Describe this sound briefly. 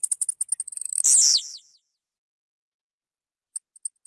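Blue-black grassquit (tiziu) singing three songs. Each is a run of fast, high ticks that builds into a short, loud buzzy note sliding down in pitch.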